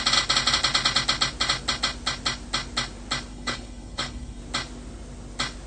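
Spin-the-wheel app on an iPad ticking as its wheel spins down: rapid clicks that grow steadily farther apart, slowing to about two a second as the wheel nears a stop.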